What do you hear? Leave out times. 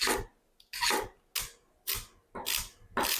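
Kitchen knife chopping leeks and carrots on a wooden cutting board.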